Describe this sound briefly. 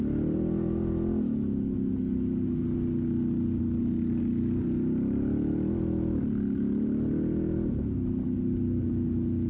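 ATV engine running under changing throttle, its pitch rising and falling repeatedly as it speeds up and slows down.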